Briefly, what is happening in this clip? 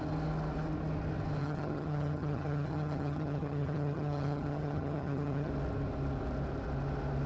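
Loud engine of an INEX Legends race car, a motorcycle engine, running steadily as heard from inside the cockpit, its pitch holding nearly constant.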